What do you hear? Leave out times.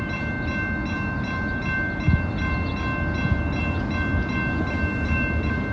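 Railroad crossing warning bell ringing steadily while the crossing stays activated with its gates down and no train present, a crossing malfunction.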